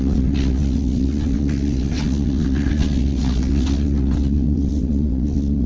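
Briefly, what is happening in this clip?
Steady low room hum.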